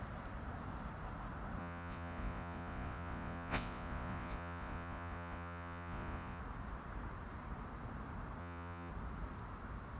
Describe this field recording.
Crackles from a very small fire that I found abandoned and revived for a little bit. Also traffic sound from a nearby bridge and a passing airliner.